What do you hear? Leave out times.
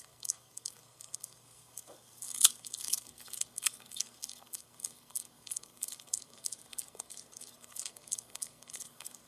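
Boston terrier chewing a raw carrot: irregular crisp crunches and bites throughout.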